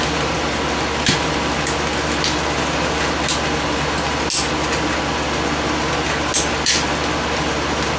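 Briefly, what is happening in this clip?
Light clicks and taps, about seven scattered through the stretch, from hands handling wires and parts inside an opened vintage video camera's chassis, over a steady background hum.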